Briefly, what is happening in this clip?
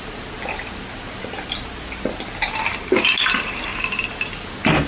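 A person drinking ginger beer from a wine glass: small sips.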